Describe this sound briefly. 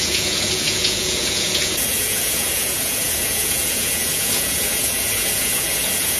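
Shower running: a steady spray of water from the showerhead.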